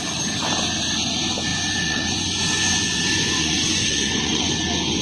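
Steady drone of a fixed-wing aircraft engine overhead, with a thin steady whine above the noise.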